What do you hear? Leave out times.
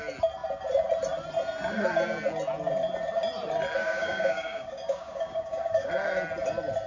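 Flock of sheep with bells.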